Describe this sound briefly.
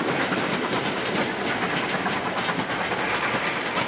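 GWR 52XX class 2-8-0 tank steam locomotive No. 5224 working a goods train past at close range.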